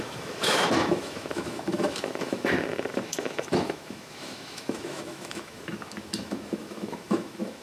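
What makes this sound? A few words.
drill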